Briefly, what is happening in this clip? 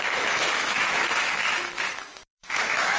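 Audience clapping, dense and steady.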